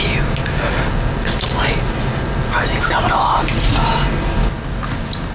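A person whispering, breathy and unvoiced, with a few sharp clicks among it.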